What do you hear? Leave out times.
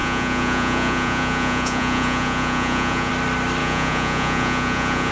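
A motor-driven machine running with a steady hum and a constant high whine.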